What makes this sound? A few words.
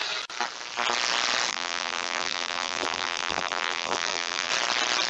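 crackling noise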